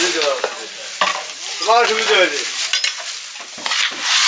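Scraping and rustling of cooked tehari being scooped and packed, with a few sharp clicks and a voice calling out in the background about two seconds in.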